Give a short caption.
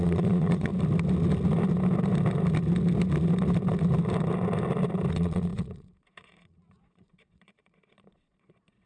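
Loud rumble of wheels rolling on asphalt, picked up by a camera riding on the moving ride itself.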